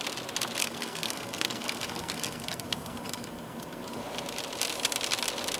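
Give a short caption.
Rain hitting the windscreen and body of a moving BMW 320d, heard from inside the cabin, along with tyre hiss on the wet road.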